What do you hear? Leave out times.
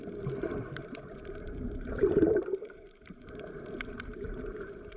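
Muffled water sound picked up by a camera held underwater: swishing and gurgling water with irregular knocks and thumps, a few of them louder.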